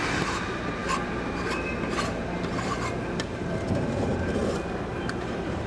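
Metal spatula scraping and tapping across the frozen steel pan of a rolled ice cream machine, with a few sharp scrapes standing out over a steady low rumble.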